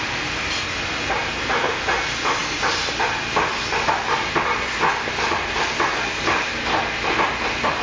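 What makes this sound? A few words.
knife cutting leather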